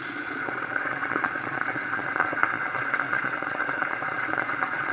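A hair dryer switches on and runs steadily, a motor whirr with an even high whine over the airflow.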